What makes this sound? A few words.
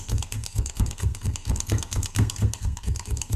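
felting needle tool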